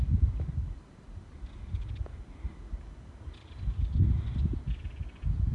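Wind buffeting a phone's microphone: two spells of irregular low rumble, one at the start and one from near the end, with a quieter lull between.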